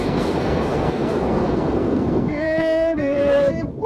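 Wind rushing over a small camera microphone during a parachute descent. About two and a half seconds in, a person's voice gives a long, held call lasting about a second.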